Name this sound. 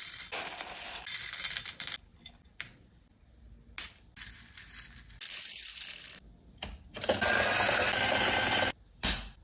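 coffee grinder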